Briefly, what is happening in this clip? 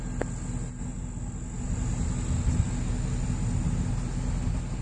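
A steady low mechanical hum, like a motor or an idling engine running nearby, with faint high-pitched chirps now and then.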